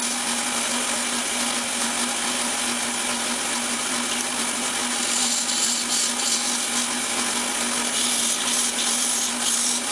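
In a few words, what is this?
belt sander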